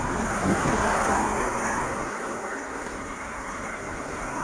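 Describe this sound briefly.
Wind rushing over a cyclist's head-mounted camera microphone, mixed with road and car noise as the bike rides alongside traffic.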